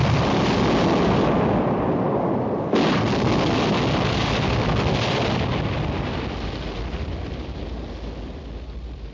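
A crashed helicopter exploding: a blast already under way, a second sudden blast about three seconds in, then a rumble that fades away over the last few seconds.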